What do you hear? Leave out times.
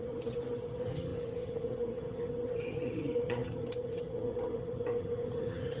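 A steady hum at two pitches throughout. Over it come scattered soft plops and splashes as small raw meatballs are dropped by hand into a pot of boiling broth.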